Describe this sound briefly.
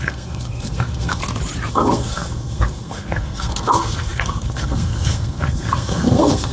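A French bulldog nosing at a small animal.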